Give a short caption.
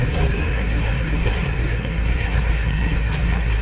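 Supercharged 4.6-litre V8 of a 2003 SVT Mustang Cobra cruising at highway speed, its engine note shifting a little now and then. Heavy wind and road noise come in through the open convertible top.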